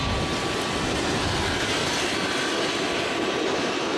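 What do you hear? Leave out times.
Twin-turbofan business jet taxiing at low thrust: a steady engine rumble with a thin, high, steady whine over it.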